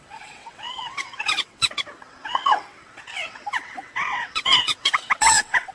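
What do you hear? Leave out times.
Common moorhen calling: many short, loud clucking calls in irregular bunches with brief pauses, a bird-call recording of the kind played as a lure for trapping.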